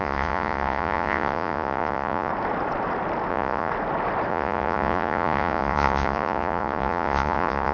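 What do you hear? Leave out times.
Mountain bike rolling fast along a dirt trail: a steady rush of tyre and wind noise, with frequent sharp clacks and rattles from the bike jolting over bumps.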